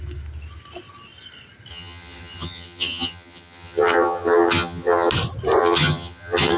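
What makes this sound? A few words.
dog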